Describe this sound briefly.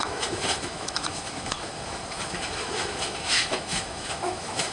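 Three-week-old Siberian husky puppies scrabbling about on a vinyl-covered mattress: irregular sharp clicks and taps of claws and paws.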